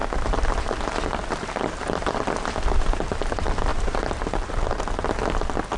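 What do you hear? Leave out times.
Steady rain falling, made up of many small drop ticks. Over it comes the rustle and crinkle of a pop-up tent's fabric being handled and pulled into shape.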